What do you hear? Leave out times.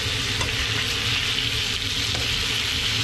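Thick cobia fillets frying in butter in a pan: a steady sizzle with a few faint clicks.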